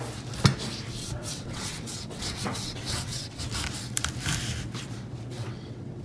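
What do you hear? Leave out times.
Kitchen knife cutting through the crunchy, flaky top crust of a baked chicken pot pie.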